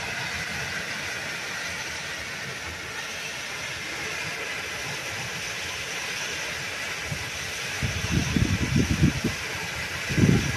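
Heavy downpour: a steady hiss of torrential rain on the yard. From about seven and a half seconds in, irregular low rumbling buffets break in over the rain.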